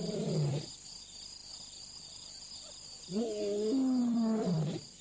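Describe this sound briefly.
Lions growling.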